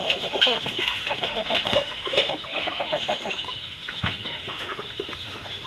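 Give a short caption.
Free-ranging chickens clucking.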